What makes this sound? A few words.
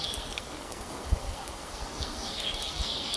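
songbird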